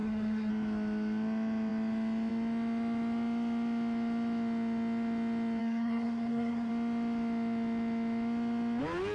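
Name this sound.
motorcycle engine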